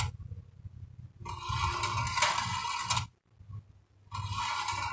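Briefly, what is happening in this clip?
Small metal balls rolling and scraping along a bent-wire track of a homemade battery-driven marble machine, with its wire spiral lift turning.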